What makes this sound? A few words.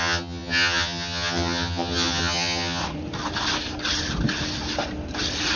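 trowel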